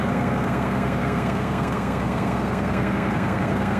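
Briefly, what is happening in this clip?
Inboard diesel engine of a popopô Amazon riverboat running steadily under way, an even pulsing drone, with the hiss of the boat's wake along the hull.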